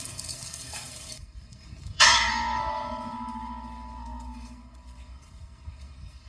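A bell struck once about two seconds in, ringing with several tones and a slightly pulsing low note that fade away over about three seconds.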